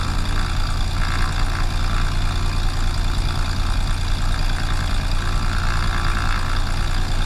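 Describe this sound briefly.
Cessna 182's single piston engine and propeller running at a steady idle just after start-up.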